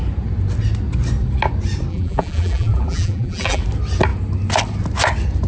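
Kitchen knife chopping tender round calabacita squash on a wooden cutting board: about seven sharp knocks of the blade through the squash onto the board, sparse at first, then about twice a second near the end.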